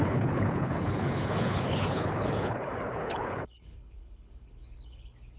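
A loud, sustained rumbling, explosion-like noise that cuts off abruptly a little over halfway through. A quiet background with faint high chirps follows.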